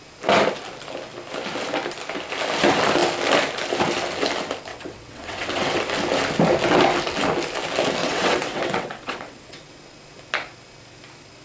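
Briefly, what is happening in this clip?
Cats wrestling in a cloth tote bag used for waste paper.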